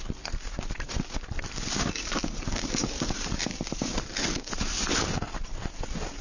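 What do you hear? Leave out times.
Close-miked crunching and chewing of frozen shaved ice, a dense run of crackles and sharp cracks.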